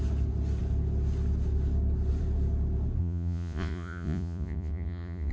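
Car engine idling, a steady low hum heard from inside the cabin.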